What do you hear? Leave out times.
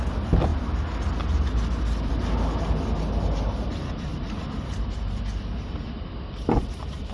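Hand wet-sanding of a car door's paint with a sanding pad.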